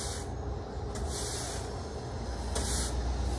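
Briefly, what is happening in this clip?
Angled broom bristles sweeping spilled potting soil across a concrete floor.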